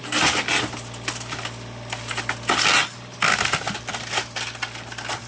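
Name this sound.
excavator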